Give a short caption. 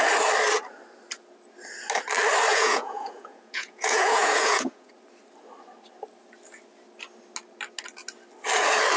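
Chainsaw chain being hand-filed with a Stihl 2-in-1 filing guide.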